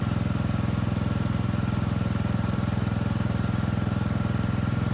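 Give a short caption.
Power washer's small engine running steadily.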